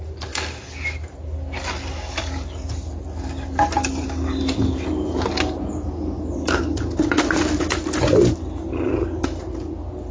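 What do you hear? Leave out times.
Fishing gear being handled: a plastic pipe and a rod knocked about and pulled from a bag, giving scattered clicks, knocks and scraping.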